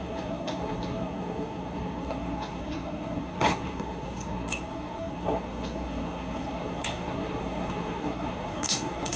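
Snow crab leg shells being cracked and snapped apart by hand: a few short, sharp cracks spread over several seconds, the loudest about three and a half seconds in, over a steady low room hum.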